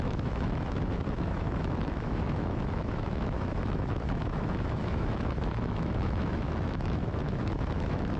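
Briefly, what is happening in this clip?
Steady wind rush on the microphone of a BMW S1000XR motorcycle being ridden, with its inline-four engine running underneath. The level stays even, with no clear revving or gear changes.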